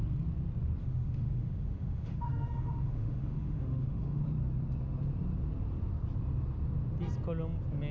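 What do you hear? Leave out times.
Steady low rumble of city road traffic.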